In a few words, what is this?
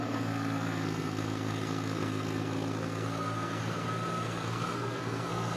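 tractor engine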